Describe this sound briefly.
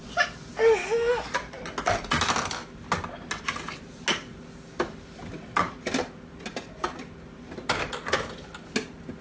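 Small plastic toy pieces of a Barbie food truck playset clicking and clattering as a child handles them.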